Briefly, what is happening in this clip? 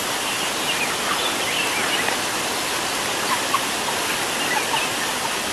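Chickens clucking faintly and sporadically.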